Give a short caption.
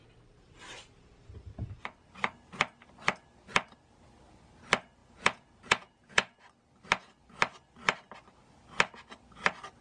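Chinese cleaver cutting bitter melon on a wooden chopping board.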